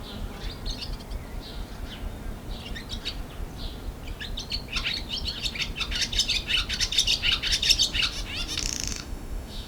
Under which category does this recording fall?
Sound effects > Animals